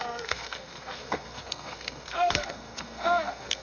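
Film soundtrack of a rifle drill: a man's short shouted words, with scattered clicks and knocks as a soldier hurries to reload his muzzle-loading rifle.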